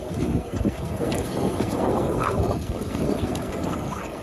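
Wind buffeting the microphone on a boat at sea, with choppy water splashing and sloshing below; an uneven rumbling hiss with no engine tone or reel clicking standing out.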